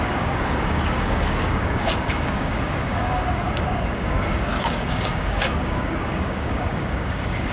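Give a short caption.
Steady outdoor background rumble, like distant traffic. Over it come a few short rustles and three sharp clicks as paper masking tape is unrolled and pressed onto a car tyre's sidewall.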